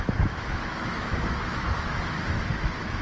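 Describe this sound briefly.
Wind buffeting the ride's onboard camera microphone: a steady low rushing noise.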